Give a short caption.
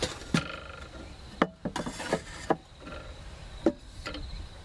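Wooden plates, frying pans and metal cups knocking and clattering against one another and the wooden shelving as they are stacked and slid onto shelves by hand, with many short sharp knocks.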